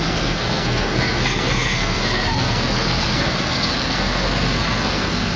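Steady outdoor background noise with a low engine hum, and a rooster crowing faintly about two seconds in.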